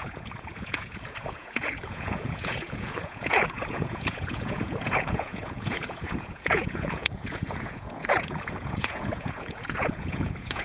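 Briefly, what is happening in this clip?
Sea kayak being paddled.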